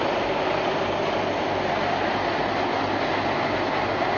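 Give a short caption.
Volvo FH16 750's 16-litre straight-six diesel idling steadily, heard up close at the front of the truck.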